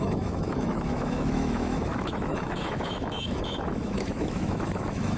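Wind buffeting the microphone over the steady low rumble of a motorcycle on the move. A little after two and a half seconds in, four short high beeps come in quick succession.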